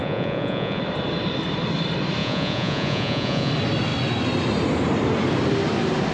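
Jet airliner passing close by, its engines roaring with a high fan whine over the top; the sound cuts off suddenly near the end.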